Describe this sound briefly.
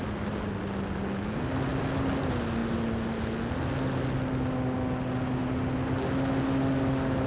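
Electric motor and propeller of a radio-controlled Pitts Special model running steadily in flight, with wind rushing over the onboard camera.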